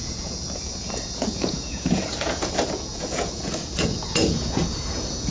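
Thin bamboo strips of a fish trap clicking and rattling against each other as they are handled and bent into shape, irregular light ticks over a faint steady hiss.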